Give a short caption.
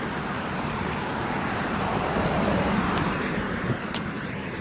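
Road traffic noise from passing cars.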